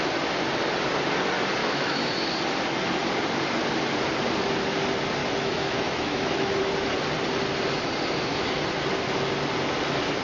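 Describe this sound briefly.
Automatic french fries production line running: conveyors and machine motors give a steady, even rush of noise.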